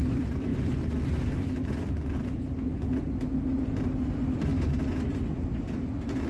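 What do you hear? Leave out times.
City bus in motion, heard from inside the passenger cabin: a steady low rumble of drivetrain and road noise with a constant hum.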